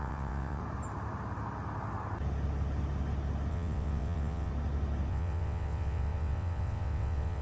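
A vehicle engine idling: a steady low hum that turns deeper and a little louder about two seconds in.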